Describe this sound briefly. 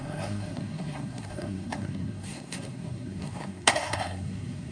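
Cordless drill driving screws into a wooden 2x4 frame in several runs.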